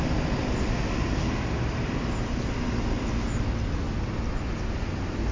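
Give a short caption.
Steady wind rumble on the microphone, with the faint running hum of a small RC model plane's electric motor and propeller as it taxis on tarmac.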